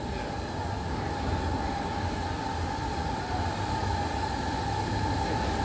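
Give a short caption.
Mail Rail's small battery-electric narrow-gauge ride train running on its rails.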